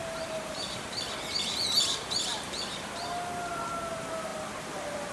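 Outdoor ambience with a small bird chirping a quick run of short, high notes in the first half, the loudest of them about one and a half seconds in. Faint long whistle-like tones, each slightly falling in pitch, come and go in the background.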